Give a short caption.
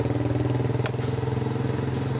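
Motorcycle engines running close by.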